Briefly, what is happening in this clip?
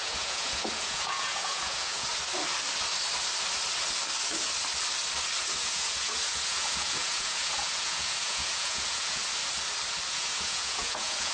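Chopped tomatoes, green chillies and garlic sizzling steadily in hot oil in a metal kadai.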